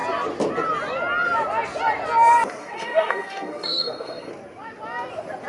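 Several spectators' voices talking over one another in the stands, the words indistinct.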